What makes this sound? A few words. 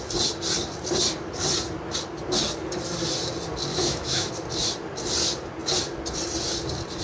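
spatula stirring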